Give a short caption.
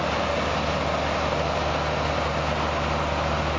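Mack Super-Liner's V8 diesel and the other prime movers of a heavy-haulage push-pull combination pulling hard up a hill under an oversize load.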